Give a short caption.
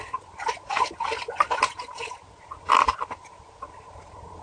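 Pencil strokes scratching on paper.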